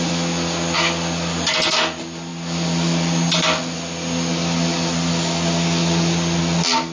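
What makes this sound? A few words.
spinner robot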